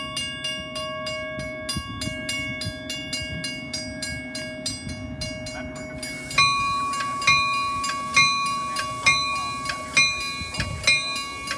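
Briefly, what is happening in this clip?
Metra bilevel commuter coaches rumbling slowly along the platform while a railroad crossing warning bell rings in a steady, even rhythm of strikes.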